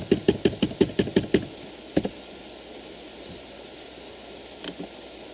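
A computer keyboard key tapped rapidly and repeatedly, about eight presses a second for two seconds, then a single further press.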